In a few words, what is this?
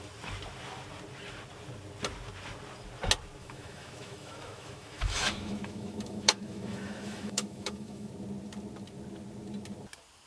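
wood fire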